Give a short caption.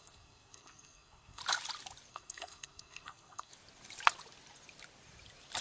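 Hands splashing and sloshing in shallow muddy water, groping through grass for fish, with irregular small splashes and trickles.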